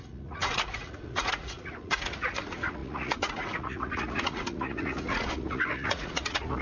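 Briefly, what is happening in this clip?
Metal shovel blade scraping and chopping into dirt in short repeated strokes, with ducks calling.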